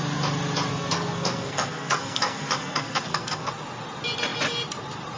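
Steel ring spanner working a nut on a steel thread insert in an engine casing: a quick run of light metal clicks, about four a second, over a low steady hum, with a short whirr about four seconds in.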